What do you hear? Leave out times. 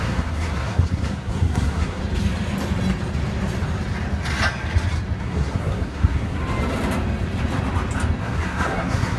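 Covered hopper cars of a freight train rolling past: a steady low rumble of steel wheels on rail, with short clicks and clanks scattered throughout.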